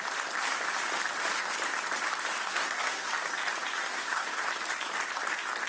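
A large seated audience applauding steadily, a dense patter of many hands clapping at once.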